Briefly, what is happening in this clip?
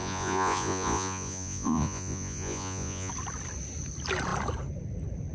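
Popping cork float jerked across the water with a rod.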